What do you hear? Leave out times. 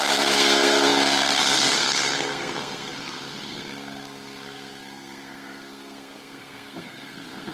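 Evolution Trikes Revo weight-shift trike's Rotax engine and propeller running at power.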